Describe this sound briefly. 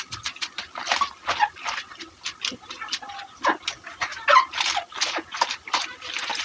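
Hands swishing and rubbing dried molokhia (jute mallow) leaves in a bowl of cold water: faint, irregular small splashes and sloshing.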